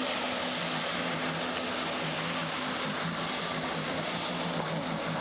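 Jet ski engine running steadily at speed, a constant drone over an even hiss of water spray and wind.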